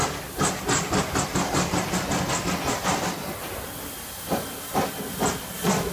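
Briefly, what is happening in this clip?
Steam locomotive pulling away.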